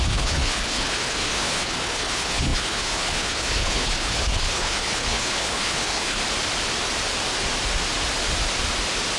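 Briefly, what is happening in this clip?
Waterfall spilling over a low dam onto rocks, a steady rushing hiss of falling water.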